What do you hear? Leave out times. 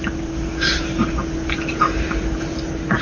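Yorkshire terriers chewing tangerine segments fed by hand: faint, irregular little clicks and crunches.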